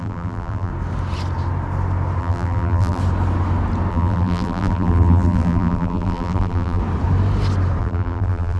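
A low, steady engine drone that swells to its loudest about five seconds in and then eases off, with a few light clicks scattered through it.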